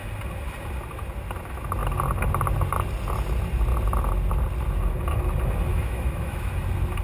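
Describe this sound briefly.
Airflow over a hang glider in flight, heard as wind buffeting a camera mounted on the glider: a steady low rumble that swells and eases, with a few brief higher flutters.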